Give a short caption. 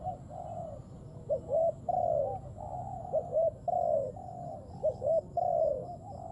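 Spotted doves cooing: a steady run of repeated arched coo phrases, one close after another, with short pauses between phrases.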